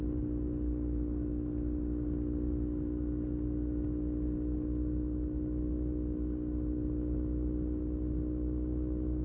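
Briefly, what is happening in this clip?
Kawasaki Ninja 400's parallel-twin engine through an Akrapovic carbon slip-on exhaust without its dB killer.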